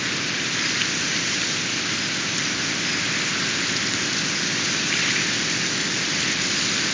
Nozaki Island is now uninhabited but the loudspeaker emergency warning system is maintained for visitors.